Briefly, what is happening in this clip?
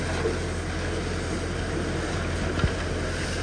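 High-pressure water jet spraying steadily against the inside of a vacuum truck's steel tank, with sludge and water splashing out, over a constant low engine drone.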